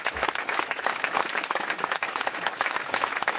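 Audience applauding, many hands clapping fast and steadily.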